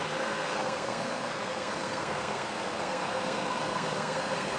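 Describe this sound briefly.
Steady rain falling, an even hiss of water on pavement and roofs.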